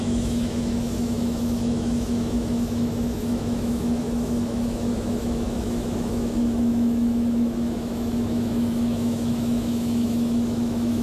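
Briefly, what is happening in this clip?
SATA X5500 compressed-air spray gun hissing as it sprays water-based metallic base coat, over a steady low hum.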